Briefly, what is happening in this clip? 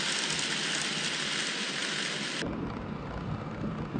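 N gauge model train (KATO 117 series) running on layout track: a steady, crackly rattle of metal wheels on rail.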